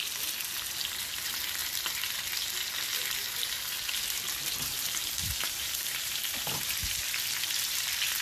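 Sliced onions and bacon sizzling and crackling steadily in a skillet. A spatula stirs them, knocking against the pan a couple of times past the middle.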